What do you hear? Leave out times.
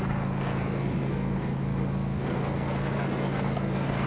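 Yamaha V Star 650 Custom's 649 cc V-twin engine running at a steady cruise.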